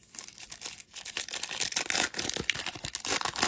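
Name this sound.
card pack wrapper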